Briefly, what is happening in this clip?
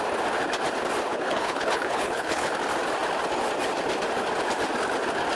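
A pair of Class 37 diesel locomotives, English Electric V12 engines, hauling a train.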